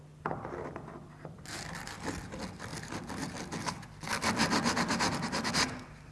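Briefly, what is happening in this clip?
Old glue being scraped and rubbed off the dowelled end of a maple chair part held in a clamp. The glue has gone brittle and crystallised with age. A few light handling knocks come first.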